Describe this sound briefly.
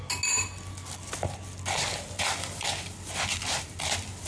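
Metal spoon clinking and scraping against a bowl while stirring flattened green rice (cốm dẹp) moistened with coconut water.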